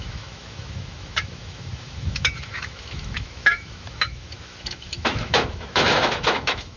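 Metal clicks and knocks of hardware being handled at a truck-mounted jib as the sheave wheel assembly is worked on, with a louder rushing, scraping noise about five seconds in that lasts nearly two seconds, over a low steady rumble.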